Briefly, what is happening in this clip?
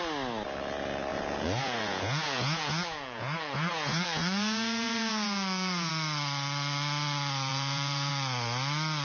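Chainsaw revving to full throttle and held there, its pitch sagging slightly and dipping a few times as it cuts into the trunk.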